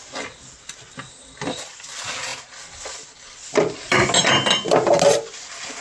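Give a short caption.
Kitchenware being handled: scattered clinks, knocks and scraping of dishes and utensils.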